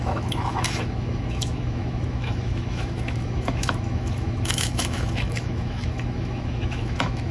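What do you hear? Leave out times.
Scattered light clicks and rustles of takeout food packaging and a plastic fork being handled while picking lettuce from a salad bowl.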